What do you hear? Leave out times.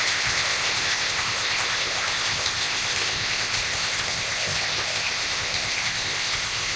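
Water fountain running: a steady, unbroken splash of falling water.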